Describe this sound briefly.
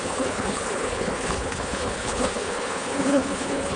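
A colony of honeybees buzzing loudly and steadily over an open hive. The hum holds several wavering pitches, with a few faint clicks.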